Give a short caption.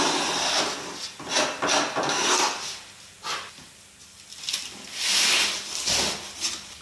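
An orange-handled hand tool scraping along the edge of a plywood panel in three long strokes, with sharp knocks and taps of wood being handled between them.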